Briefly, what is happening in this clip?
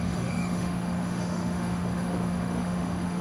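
Steady low hum over an even hiss.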